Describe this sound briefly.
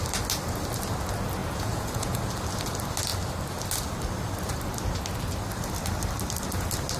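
Crackling-fire and rain ambience.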